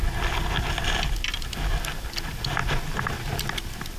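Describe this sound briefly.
Low rumble of wind buffeting the microphone.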